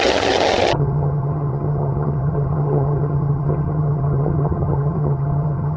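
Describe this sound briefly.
Fast river water running over rocks close to the microphone, a steady rushing.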